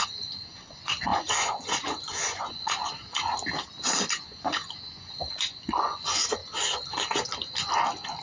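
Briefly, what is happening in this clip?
Close-up eating sounds: open-mouthed chewing with wet smacks and many sharp, irregular clicks of lips and tongue, as spicy chicken and boiled egg are eaten by hand.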